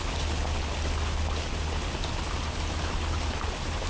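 Recorded rain ambience: a soft, steady patter of raindrops with faint scattered drip ticks, over a low steady hum.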